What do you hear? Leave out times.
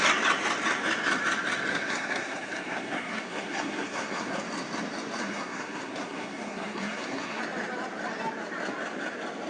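Twin WDG3A ALCO-design diesel locomotives running past close by with a heavy engine rumble.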